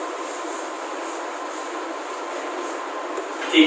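Steady, even background noise in a room, with no rhythm or strokes in it, and a brief louder sound right at the end.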